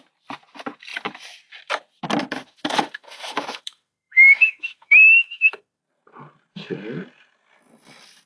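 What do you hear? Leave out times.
Light clicks and crinkling of plastic and tape being handled.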